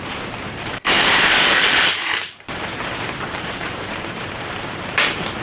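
Cordless impact wrench hammering a case-half bolt out of an NP231 transfer case for about a second, then winding down. A single sharp click follows near the end.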